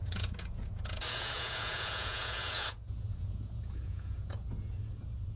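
A power tool runs in one loud burst of about a second and a half, with a steady high whine, loosening a mounting bolt on a power steering pump; a few short clicks come just before it.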